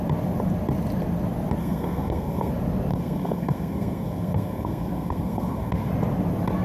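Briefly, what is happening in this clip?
A soccer ball being kicked up again and again in keepy-uppy juggling, each touch a sharp thud.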